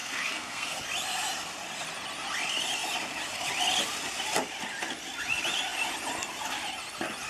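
Radio-controlled off-road trucks racing on a dirt track: their motors whine and rise in pitch again and again as they accelerate, over a steady rush of tyres on dirt. A few sharp knocks come through, about halfway and near the end.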